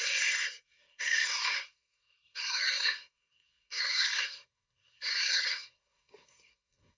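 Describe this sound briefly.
Young leopard calling.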